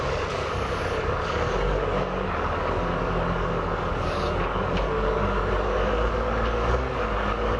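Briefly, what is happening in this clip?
1998 John Deere 624H wheel loader's six-cylinder diesel engine running as the loader drives along.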